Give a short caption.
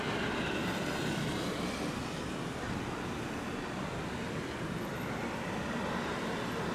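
Twin-engine widebody jetliner climbing out after takeoff: a steady, broad jet-engine rumble whose tone slowly sweeps as the aircraft moves away.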